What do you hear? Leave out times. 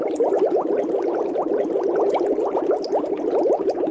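Steady, dense bubbling of air bubbles rising through aquarium water, as from an air stone.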